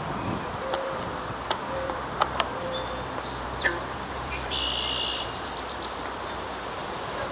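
Outdoor ambience with a steady background hiss, faint scattered bird chirps and a short buzzy note, a few sharp clicks in the first few seconds, and a low hum for a few seconds in the middle.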